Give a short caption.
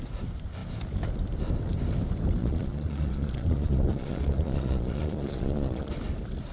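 Nukeproof Mega 275 enduro mountain bike descending a dirt trail at speed: wind buffeting the microphone over the rumble of tyres on dirt and leaves, with short clicks and rattles from the bike.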